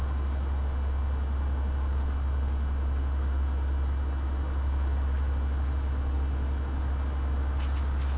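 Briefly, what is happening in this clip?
Steady low drone of engine and road noise inside a heavy vehicle's cab cruising at motorway speed.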